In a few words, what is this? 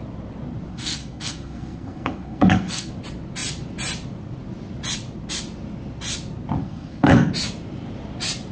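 aerosol spray can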